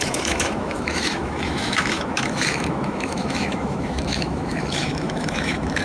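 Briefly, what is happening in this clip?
Footsteps crunching on packed snow and salted ice.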